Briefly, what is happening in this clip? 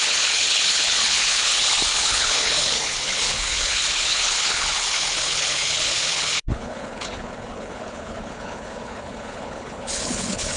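Handheld electric sander running continuously against the wooden slats and frame of a partition.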